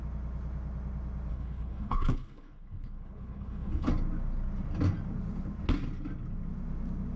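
Tractor diesel engine idling steadily, with a loud metal clank about two seconds in and three sharper metal knocks over the next few seconds as the harrow hitch is worked on by hand.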